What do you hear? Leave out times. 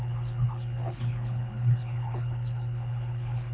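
Steady low electrical hum, with faint scattered ticks and knocks.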